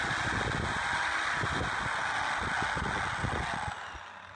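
Power drill running, its bit boring through the steel langet of an axe head into the wooden handle, with irregular low knocks as the bit bites. The sound dies away near the end.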